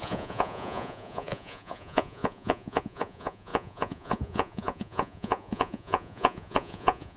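Kitchen knife dicing an onion on a wooden cutting board: a quick, even run of short chopping taps, about four or five a second.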